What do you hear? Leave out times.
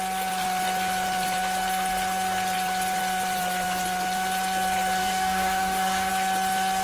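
Small DC motor whining at a steady pitch as it drives a homemade toy water pump through a rubber-band belt, over the steady splash of the pump's outflow onto the ground.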